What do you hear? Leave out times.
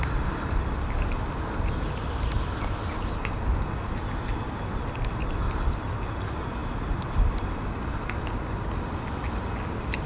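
A cat eating wet food from a plastic tub: scattered soft chewing and smacking clicks over a steady background hiss with a low rumble.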